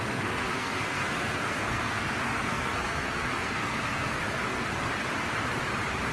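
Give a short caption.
Heavy spring downpour heard from under a metal carport: rain pelting the carport roof and the ground around it in a steady, even hiss that does not let up.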